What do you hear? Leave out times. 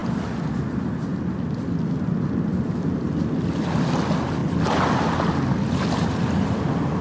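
Sea waves splashing and wind on the microphone over a steady low rumble.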